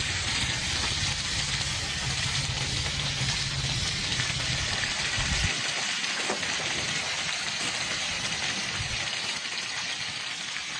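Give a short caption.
Food sizzling and hissing steadily over an open wood fire, with a few faint ticks. A low wind rumble on the microphone comes and goes.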